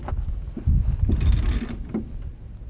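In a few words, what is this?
ratchet wrench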